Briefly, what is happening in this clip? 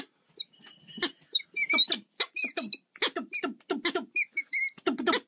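Male peregrine falcon calling in courtship display while bowing on a gravel scrape ledge.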